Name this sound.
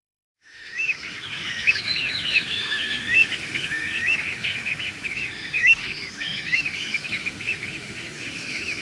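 bird flock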